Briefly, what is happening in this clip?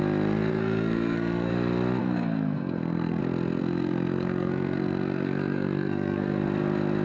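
Honda Magna 50's small four-stroke single-cylinder engine, heard from on the bike while riding.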